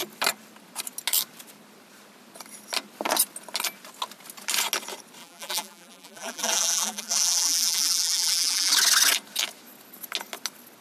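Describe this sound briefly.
Handling noise on a wooden workbench: scattered clicks, knocks and light metallic clatter as hand tools and wood pieces are picked up and set down.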